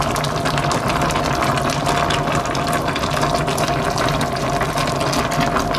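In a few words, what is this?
boiling pot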